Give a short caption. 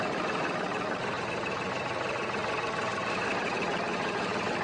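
Small engine running steadily at an even idle.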